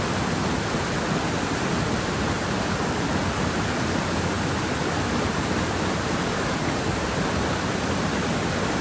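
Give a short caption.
Mountain stream flowing: a steady, even rush of water that does not change.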